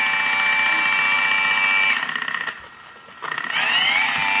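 Battery-powered motor on a TrackMaster Steamworks Repair Station toy set, running with a steady high electric whine. It stops about two seconds in and restarts about a second later, its pitch rising as it spins back up.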